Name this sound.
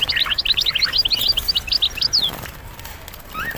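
canary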